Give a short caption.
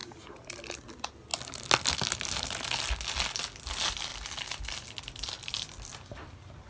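Crinkly wrapping being peeled off by hand. A few light handling clicks come first.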